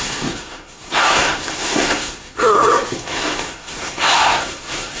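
A man breathing hard and gasping, about five heavy breaths in a row, the loudest about two and a half seconds in with a bit of voice in it. It is his reaction to the burn of a just-eaten Carolina Reaper chilli.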